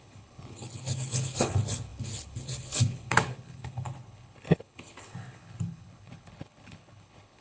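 Scratchy scrubbing strokes on a power supply's circuit board, in two spells, as the solder joints are cleaned of flux with isopropyl alcohol. A steady high multimeter beep starts just before the end.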